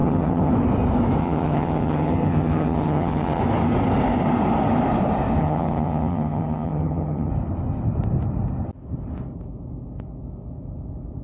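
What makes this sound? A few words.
freight train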